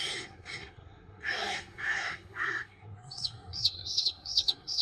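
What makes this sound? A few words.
animals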